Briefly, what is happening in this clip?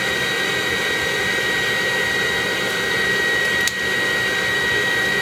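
Bee vacuum running steadily, a loud rush of suction with a high steady whine, as its hose and PVC nozzle suck bees off exposed honeycomb.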